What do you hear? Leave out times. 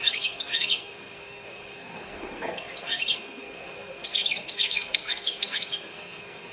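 A caged songbird singing faintly in bursts of chirps and fast rattling trills.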